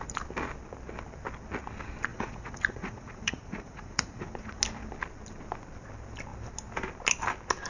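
Crunchy chocolate-coated corn-cereal pretzel snack being chewed: faint, irregular crunches and clicks.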